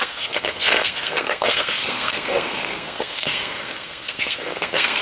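Pages of a photo book being handled and turned by hand: soft paper swishes and scattered small taps and clicks.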